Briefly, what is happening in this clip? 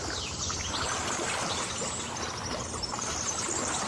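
Outdoor ambience.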